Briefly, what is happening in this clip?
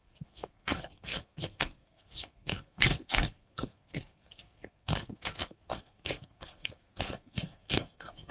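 A deck of oracle cards being shuffled by hand.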